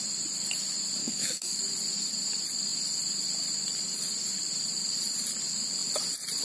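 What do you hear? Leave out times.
Crickets chirring in a steady chorus, a continuous high-pitched drone at two pitches.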